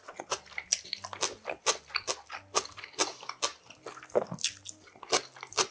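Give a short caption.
Close-miked mukbang eating sounds: wet chewing and lip smacking on a mouthful of saucy budae bokkeum (stir-fried sausage, ham and noodles).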